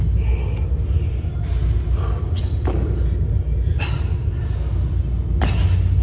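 Burpee reps on a gym floor: two sharp thuds about three seconds apart as the body lands, over a steady low rumble of the room.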